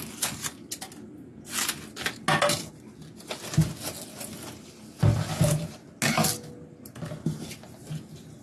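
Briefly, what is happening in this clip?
Scissors snipping and hands tearing dry, dead leaves off a potted houseplant, with crisp crackling and leaf rustling. The snips and crackles come irregularly throughout.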